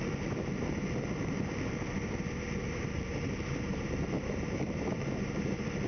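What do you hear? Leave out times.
Steady wind buffeting the microphone and water rushing past the hull of a Hanse 54 sailing yacht under way, with a faint steady hum underneath.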